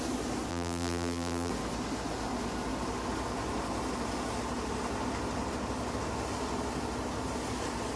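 Paddy thresher running steadily, a loud even machine drone with a fast low throb, as bundles of harvested rice are fed into it and threshed.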